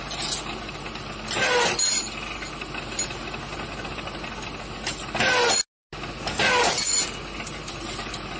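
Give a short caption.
A machine working steel rebar, running steadily.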